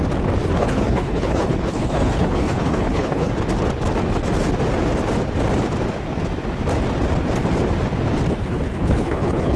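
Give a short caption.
Wind rushing and buffeting the microphone held out of a moving train's open window, over the steady rumble of the coach running along the track.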